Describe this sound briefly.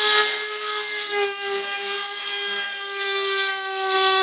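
Hand-held rotary tool with a small circular saw blade running at high speed and cutting through a thin plastic container: a steady high whine that wavers a little in pitch as the blade loads, over the rasp of the blade in the plastic, with brief dips in between.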